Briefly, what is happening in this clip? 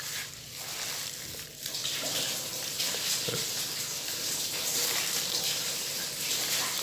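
Hands tossing a salad of fresh herb leaves and shredded chicken on a banana leaf: a steady rustling of leaves being turned over and mixed.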